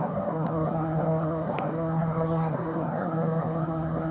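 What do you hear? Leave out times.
Steady distant engine noise, a low drone over a hiss.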